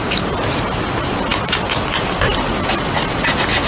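Foam finger dauber rubbed in short strokes along the edge of a paper strip to ink it, a quiet run of scratchy scuffs. One soft knock about halfway through.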